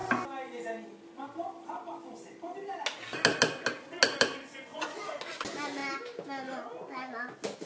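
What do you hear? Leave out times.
A young child's voice talking quietly throughout.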